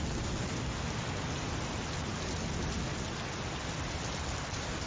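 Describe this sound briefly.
Heavy rain falling steadily.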